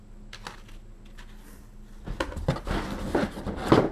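Handling noise from unpacking a cardboard box: stiff plastic parts and cardboard being moved and set down. A few light clicks come first, then a run of knocks and rustles in the second half, the loudest about three and a half seconds in.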